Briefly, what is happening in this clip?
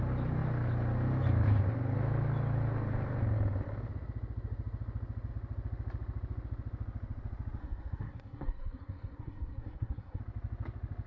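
ATV engine running steadily.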